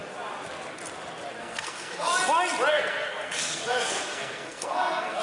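A single sharp knock just before one and a half seconds in, then several loud shouted calls whose pitch rises and falls, men's voices calling out as the exchange is stopped.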